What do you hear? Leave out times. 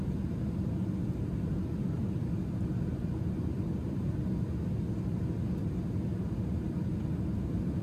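Steady cabin drone of a Boeing 777-300ER in flight: the hum of its GE90-115B engines and the rush of air past the fuselage, heaviest in the low range and unchanging throughout.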